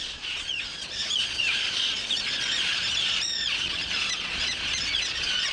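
A roseate tern colony calling: many high, short chirps overlapping steadily, with one louder, sharper call about three seconds in.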